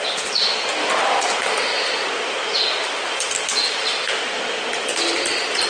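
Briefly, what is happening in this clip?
Laptop keyboard clicking under steady typing, with small birds chirping over a faint background hiss.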